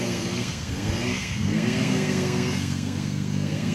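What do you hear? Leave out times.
A small engine running steadily.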